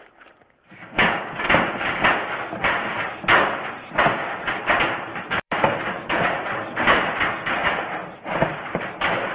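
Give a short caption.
Sewer inspection camera's push cable being fed down the drain line.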